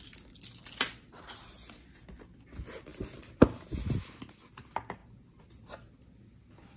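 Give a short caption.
Handling noise from a cardboard takeaway box being opened, with paper and cardboard rustling and tearing and scattered knocks. Later, plastic crinkles and clicks come as the lid of a small plastic soy-sauce cup is pried off.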